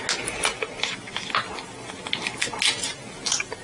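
Irregular small clicks and taps of 3D-printed plastic parts being handled and fitted together by hand, with the sharpest click a little before three seconds in.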